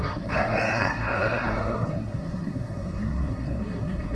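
A rooster crowing once, a drawn-out call lasting about two seconds near the start.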